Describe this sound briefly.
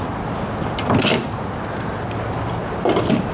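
Empty plastic yogurt container knocking and scraping over dry grass as an Australian Shepherd puppy carries and mouths it: irregular clicks and knocks with rustling in between.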